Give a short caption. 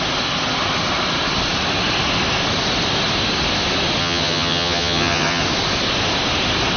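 Jet dragster's turbine engine running on the starting line.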